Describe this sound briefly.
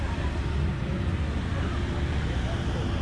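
Car engine idling steadily with a low rumble, over the chatter of people standing nearby.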